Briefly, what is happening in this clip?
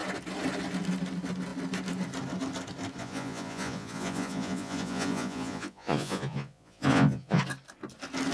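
A 35 mm Forstner bit turned by hand with a ratcheting handle, boring a hinge-cup hole in melamine-faced particleboard: a rapid run of ratchet clicks and cutting scrapes.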